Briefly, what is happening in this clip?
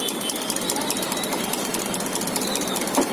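A small engine running with a rapid, even chatter over a steady noisy background.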